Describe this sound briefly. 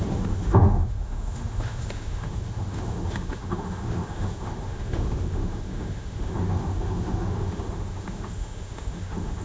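Wind buffeting an outdoor camera microphone: a steady, uneven low rumble that swells and eases.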